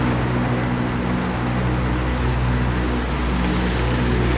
Düsseltal, Düsseldorf, Deutschland - Düsseldorf. Ice Stadium, Ice machine
Inside the old Ice Stadium of Duesseldorf. The sound of the ice machine driving on the ice cleaning the ice surface. In the background the street traffic from the nearby street.
This recording is part of the exhibition project - sonic states
soundmap nrw -topographic field recordings, social ambiences and art places